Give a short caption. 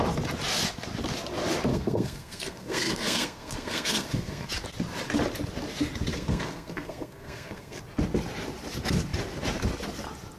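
Cardboard sheets and foam packing blocks being shifted and lifted, with irregular scraping and rustling and a few sharp knocks.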